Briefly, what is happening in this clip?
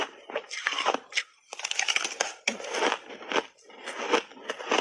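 Close-miked chewing of a big mouthful of refrozen crushed ice: dense, irregular crunching that goes on without a break.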